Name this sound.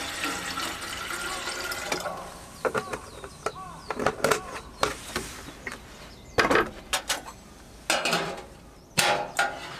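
water pouring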